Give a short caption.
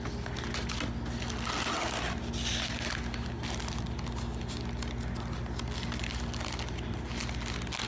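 Plastic zip-lock bag and tissue-paper packing crinkling and rustling as they are handled and unwrapped, in irregular bursts.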